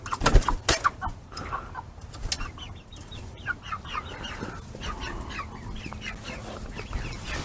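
A flock of young chickens clucking and peeping continuously in short, quickly falling calls, with a few sharp knocks about a second in.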